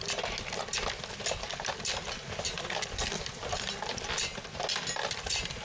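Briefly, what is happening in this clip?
Footsteps of a group walking on a dirt path, with gear rattling and clinking on their backpacks.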